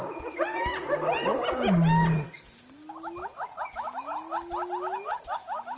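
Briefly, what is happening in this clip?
Spotted hyenas calling in a loud, chaotic chorus of rising whoops and giggling cries mixed with short deep growls.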